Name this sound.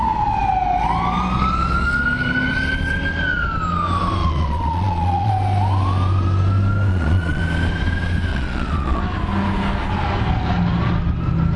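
siren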